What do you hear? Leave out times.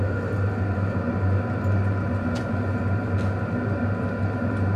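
XVentures portable diesel heater running steadily shortly after start-up, with its case closed and a muffler on the exhaust: a steady low drone from the blower and burner with a faint steady high whine over it and a few faint clicks.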